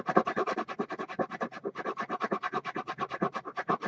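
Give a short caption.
Objects being handled on a tabletop: scattered clicks, taps and short scrapes.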